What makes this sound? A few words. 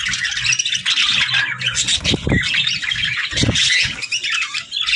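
budgerigar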